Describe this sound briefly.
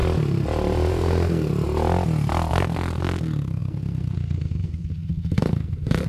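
ATV engine running and revving as the quad is ridden around, over a steady low engine rumble.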